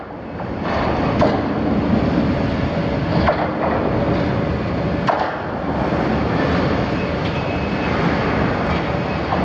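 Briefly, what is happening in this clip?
Liebherr 974 demolition excavator's diesel engine running under load while its jaw attachment bites and tears the steel wall of an oil tank.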